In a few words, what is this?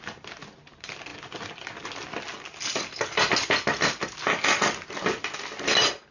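medals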